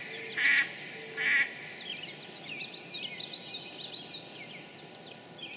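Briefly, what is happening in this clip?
Mallard quacking in repeated series of short calls.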